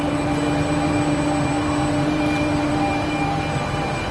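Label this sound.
metro train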